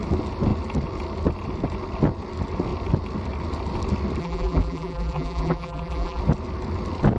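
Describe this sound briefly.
Wind rushing over a bicycle-mounted action camera's microphone at road speed, with steady road rumble and frequent small irregular knocks from the bike and camera mount jolting over the pavement.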